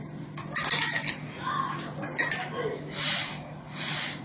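Metal spoon clinking against a stainless steel saucepan and bowl as spoonfuls of sugar are scooped and tipped in. There is a cluster of sharp clinks about a second in and another clink a little before the middle, then soft grainy scraping and pouring.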